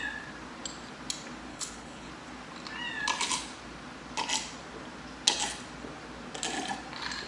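A person drinking iced cola from a glass: gulps and swallows with a few short high squeaky sounds and light clicks, the loudest near the start and about 2.5 seconds in.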